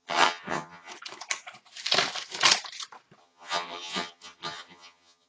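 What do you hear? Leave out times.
Baseball-card packaging and cards being handled.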